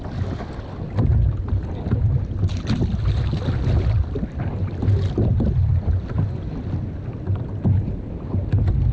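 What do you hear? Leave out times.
Wind buffeting the microphone on a kayak at sea: a steady, uneven low rumble, with scattered knocks from the angler handling gear on the hull.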